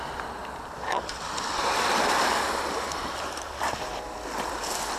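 Small waves washing gently on a shingle beach, with one sharp knock about a second in.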